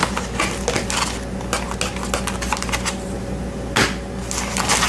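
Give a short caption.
Plastic shrink wrap crinkling and tearing as it is pulled off a cardboard trading-card booster box, with a few sharp taps and knocks as the box is handled.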